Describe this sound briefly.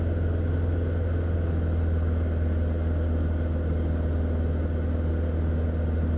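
Light single-engine propeller aircraft in cruise flight: engine and propeller droning steadily with a deep, unchanging hum, heard from inside the cockpit.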